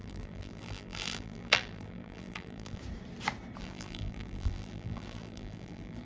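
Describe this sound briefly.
Hand-sewing a shoe welt: thread drawn through the leather welt and insole in two long swishes as the stitches are pulled tight, with a couple of sharp clicks and small handling ticks.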